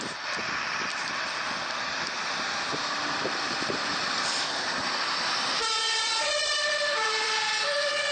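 Fire engine approaching with its engine and road noise, then its two-tone siren switching on suddenly about five and a half seconds in, loud and alternating between two pitches as the truck passes close by.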